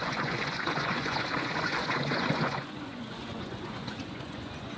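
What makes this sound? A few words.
water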